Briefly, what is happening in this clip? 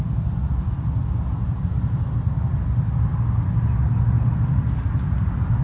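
Steady high-pitched insect chirring.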